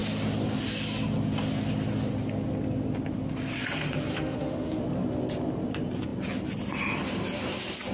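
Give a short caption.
A hand rubbing and brushing over the rubbery Flex Seal coating on a canoe hull, in a few short scratchy bursts. A steady low machine hum runs underneath.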